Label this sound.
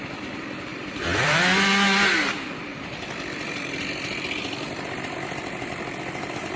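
chainsaw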